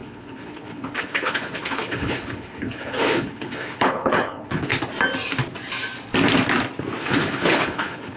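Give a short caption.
Kitchen prep noises: a plastic container and bowls handled and set down on a counter, with many knocks and clatters.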